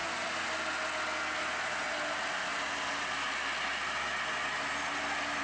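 Heavy diesel truck engine running steadily and loud, close by, under an even roar of engine noise as a loaded truck pulls slowly uphill.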